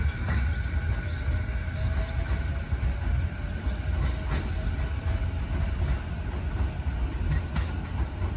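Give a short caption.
JR East E233-series Keiyo Line electric train pulling out of the station under a steady low rumble.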